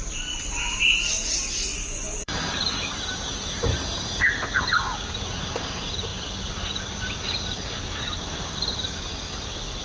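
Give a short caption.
Many birds chirping and calling in quick, overlapping high notes.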